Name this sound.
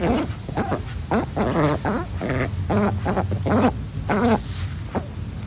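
duck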